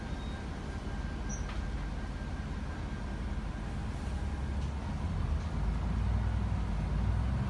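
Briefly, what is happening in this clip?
Inside a Mercedes-Benz O405G articulated diesel bus under way: steady engine and road rumble.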